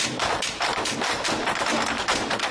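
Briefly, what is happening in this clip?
Ensemble of red Chinese barrel drums struck with sticks in fast, dense strokes.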